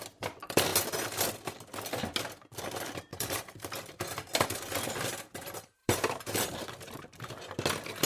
Utensils drawer - rummaging and searching.